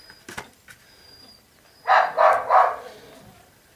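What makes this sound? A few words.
dog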